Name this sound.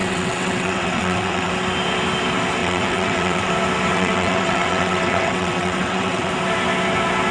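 vehicle horn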